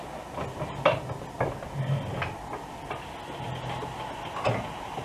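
Scattered light metallic clicks and low knocks from work on a car's rear suspension, as the shock absorber is freed with a floor jack under the hub.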